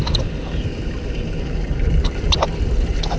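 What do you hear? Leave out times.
Low rumbling wind noise on the camera microphone.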